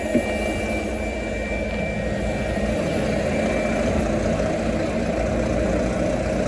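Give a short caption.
London bus engine running at the stop.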